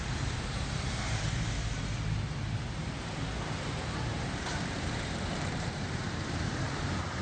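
Steady street traffic noise: motorbike and car engines running by, with a low steady engine hum.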